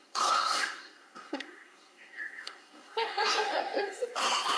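A single cough-like burst about half a second in, then short bursts of voiced laughter from about three seconds on.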